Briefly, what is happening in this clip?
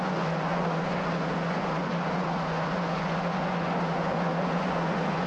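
2017 Kawasaki SX-R 1500 stand-up jet ski's four-stroke inline-four running at a steady speed, a constant engine drone under a loud rush of water spray and wind.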